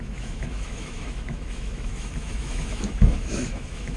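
Steady low rumble inside a parked truck's cabin, with a single sharp thump about three seconds in and a brief pitched sound near the end.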